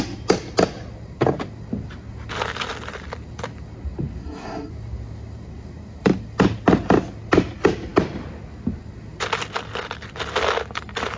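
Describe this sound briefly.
Hand tool striking hard in quick runs of blows, with stretches of rasping scraping between them, during hand work on lead capping.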